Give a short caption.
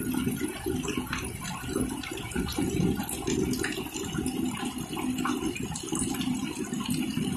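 Rain falling steadily and splashing onto wet ground and puddles, a dense low rushing with scattered drip ticks.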